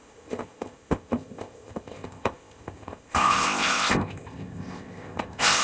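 Small irregular clicks and scrapes of a screwdriver tightening a hose pipe clamp on a Dometic 310 RV toilet's water valve. Then come two loud rushing bursts of about a second each, the first about three seconds in and the second near the end.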